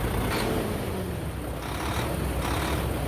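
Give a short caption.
Volvo semi truck's D13 diesel engine starting up and running.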